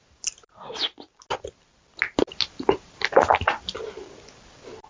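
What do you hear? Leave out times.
Close-miked eating sounds of soft, creamy pudding taken by spoon.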